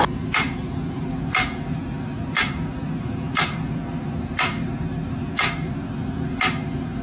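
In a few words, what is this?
ticking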